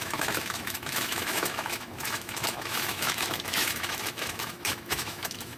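Paper and plastic packaging being handled: irregular crinkling and rustling throughout, with a few sharper crackles.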